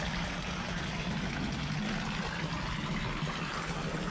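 Steady low hum under a constant hiss, unchanging throughout.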